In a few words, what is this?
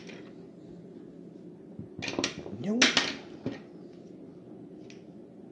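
clinking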